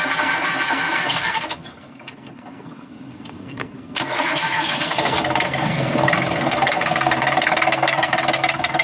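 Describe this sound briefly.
Volvo Penta marine diesel cold start.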